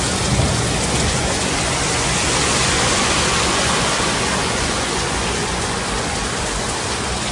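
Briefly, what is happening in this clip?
Heavy rain pouring steadily onto a flooded street, a dense, even hiss of drops on pavement and standing water.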